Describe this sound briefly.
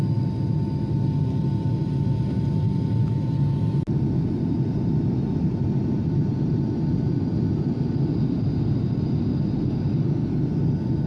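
Boeing 757-200 cabin noise heard from a window seat over the wing: the steady, deep rumble of the jet engines and the airflow, with a faint steady hum running through it.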